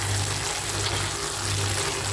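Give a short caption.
Beef and vegetables stewing gently in their own juice in a frying pan, giving a faint, even sizzle, with a few soft clicks.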